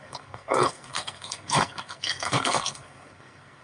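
Hand spindles and small spindle bowls clicking and knocking against each other as they are rummaged through in a basket, a scatter of light clicks that stops about three seconds in.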